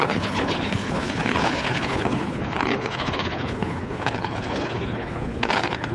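Steady wind rumble on the microphone, with several short bursts of fireworks crackling overhead.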